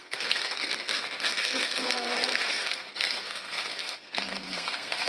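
Clear plastic linguine package crinkling and rustling as dry pasta is pulled out of it by hand, with brief faint vocal sounds mixed in.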